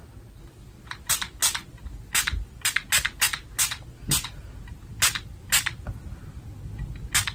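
Catrice Prime and Fine Dewy Glow fixing spray's pump-mist bottle spritzed about a dozen times, each a short, sharp hiss, some in quick pairs.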